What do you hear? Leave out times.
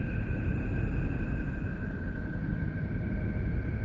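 Neptune 'space sound': radio emissions recorded by the Voyager 2 spacecraft and converted to audio, heard as a continuous wind-like rushing with two steady whistling tones.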